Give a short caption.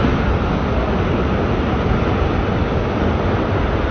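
Rough sea surf breaking and churning around coastal rocks: a steady wash of noise without pauses.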